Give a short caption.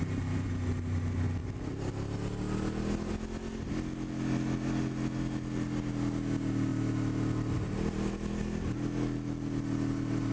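Honda VFR800 motorcycle's V4 engine running while being ridden.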